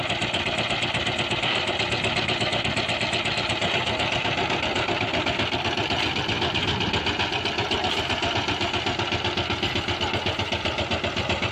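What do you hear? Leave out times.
Two-wheel power tiller's single-cylinder diesel engine chugging steadily at a fast, even beat. It runs under load while the rotary tiller blades churn dry field soil.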